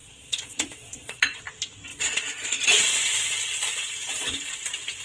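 Mustard and cumin seeds crackling in hot oil in a kadai, with sharp scattered pops. About two seconds in, chopped onion goes into the oil and a loud sizzle starts, then slowly fades.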